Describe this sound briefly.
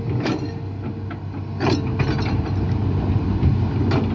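Hitachi amphibious excavator's diesel engine running steadily as the arm and bucket dig and dump soil, with about half a dozen sharp metallic clanks and knocks from the working machine.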